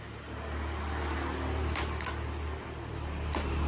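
A cardboard box being opened by hand: packing tape pulled and flaps rustling, with a few sharp snaps, over a steady low rumble.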